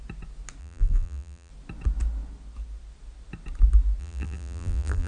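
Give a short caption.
Scattered computer keyboard keystrokes and mouse clicks as single shortcut keys are tapped to extrude and scale a model, over a low rumble that swells a few times.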